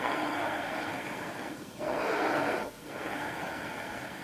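A woman's faint, slow breathing close to the microphone while she holds a standing yoga pose: three breaths, each about a second to a second and a half long, with short pauses between.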